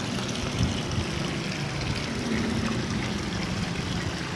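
Steady splashing of water pouring from a plastic pipe into a fish pond.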